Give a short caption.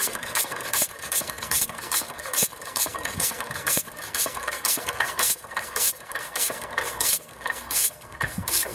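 Old single-cylinder stationary engine running.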